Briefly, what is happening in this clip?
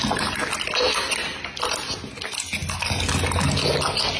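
A pit bull-type dog eating from a hand: wet mouth smacking, licking and crunchy chewing clicks.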